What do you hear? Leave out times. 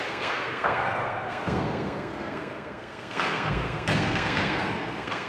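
Ice hockey play echoing around an arena: about five sharp knocks of sticks and puck against the ice and boards, each with a reverberating tail.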